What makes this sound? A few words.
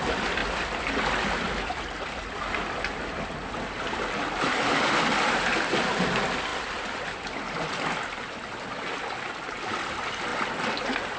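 sea waves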